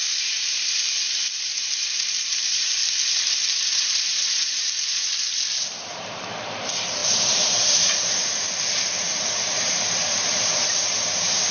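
Ribeye steak searing in a very hot cast iron skillet: a loud, steady sizzle starts as the steak goes into the pan. About five and a half seconds in, the sizzle dips briefly and then comes back fuller as the steak is turned with tongs.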